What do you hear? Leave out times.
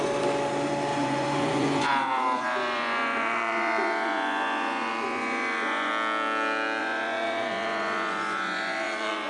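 Ryobi AP-10 portable thickness planer running.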